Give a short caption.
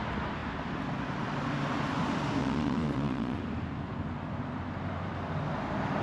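Road traffic.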